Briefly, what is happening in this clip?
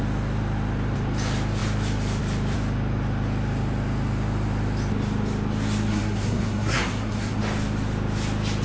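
Construction tool sounds: a drill driving screws into corrugated metal sheeting and a nail gun firing into wooden trim, in many short stop-start bursts and knocks.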